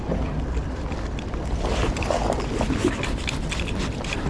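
Wind buffeting the microphone as a steady low rumble, with faint scattered ticks from the rod and reel being handled.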